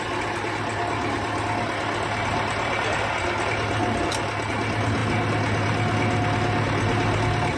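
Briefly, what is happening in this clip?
An engine idling steadily, with a constant whine held over the low running hum.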